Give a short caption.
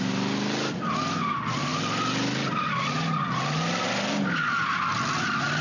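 Fox-body Ford Mustang convertible doing donuts: the engine revs up and down again and again as the rear tyres spin and squeal on the asphalt.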